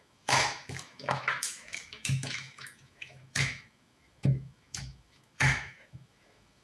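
Glossy crystal slime being stretched and pressed flat against a table by hand, giving an irregular run of sharp, wet sticky clicks and pops, the loudest coming about half a second in and again near the end.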